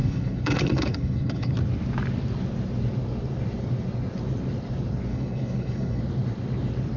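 Lead fishing sinkers clatter briefly about half a second in, as a spiked Sputnik sturgeon sinker is picked out of a bin of sinkers, with a few lighter clicks just after. A steady low hum runs underneath.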